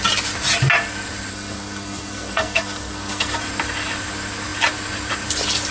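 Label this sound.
mallet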